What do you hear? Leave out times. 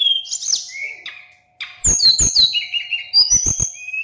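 Male snowy-browed flycatcher (sulingan gunung) singing a fast, varied, nearly unbroken run of high, thin whistled phrases.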